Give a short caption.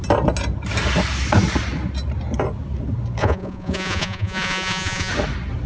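Handling noise of chair parts being fitted together: sharp knocks and clicks of the seat against its metal bracket.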